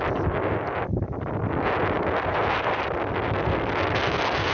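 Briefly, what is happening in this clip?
Wind buffeting a phone's microphone outdoors: a loud, steady rushing noise that swells and eases in gusts.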